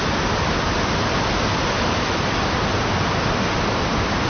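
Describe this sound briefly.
Buttermilk Falls' water rushing in a steady, loud, unbroken roar.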